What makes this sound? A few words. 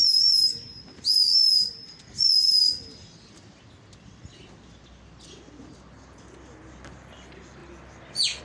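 whistle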